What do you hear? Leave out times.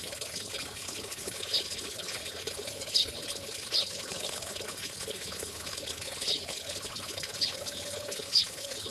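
Steady running water.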